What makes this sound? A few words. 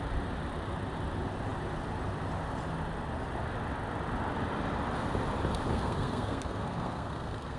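bicycle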